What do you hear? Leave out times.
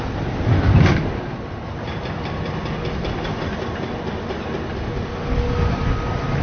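Heavy earthmoving machinery running.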